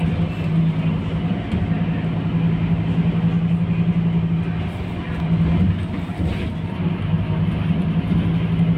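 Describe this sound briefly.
Scania K310UB city bus's rear-mounted diesel engine and drivetrain running under way, heard from inside the passenger saloon: a loud low drone that drops away and comes back several times.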